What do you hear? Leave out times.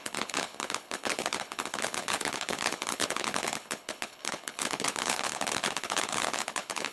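Ground fountain firework spraying crackling stars.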